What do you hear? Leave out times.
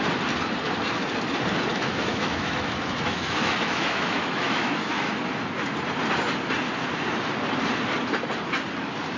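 Intermodal freight train of highway trailers on flatcars rolling past close by: steady noise of steel wheels on rail, with wheels clicking over rail joints.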